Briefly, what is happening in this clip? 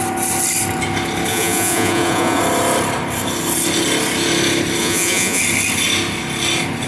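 Wood being worked on a lathe: a rasping scrape against the spinning workpiece that comes and goes in short, uneven passes.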